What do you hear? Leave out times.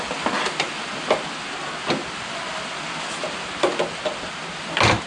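Small clicks and rubbing from a ribbed rubber intake air hose and plastic engine-bay parts being worked loose by hand.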